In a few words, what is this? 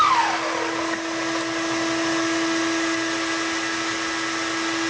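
miter saw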